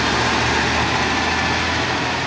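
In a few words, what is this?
truck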